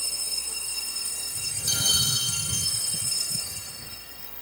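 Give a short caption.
Altar bells rung at the elevation of the chalice, marking the consecration: a ringing that carries on from before.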